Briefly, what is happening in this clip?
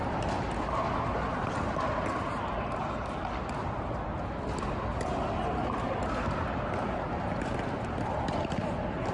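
Pickleball paddles striking a hard plastic ball, many short sharp pops scattered through, some from the rally at hand and others from neighbouring courts, over a steady background of many people's voices.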